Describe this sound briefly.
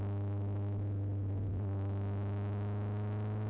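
Fisher Fury kit car's engine heard loud from on board in the open cockpit while lapping.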